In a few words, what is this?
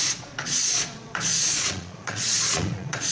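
wax scraper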